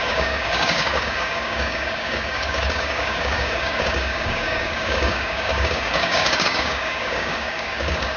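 Handheld electric mixer running steadily, its beaters whirring through cheesecake batter of cheese and sugar in a ceramic bowl, with a few brief louder moments.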